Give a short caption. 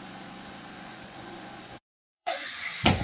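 Battery-powered toy train running on a plastic track.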